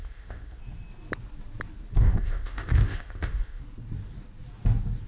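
Whiteboard being wiped clean with a cloth duster: rubbing, with several dull thumps and a few sharp clicks as the hand presses and sweeps across the board.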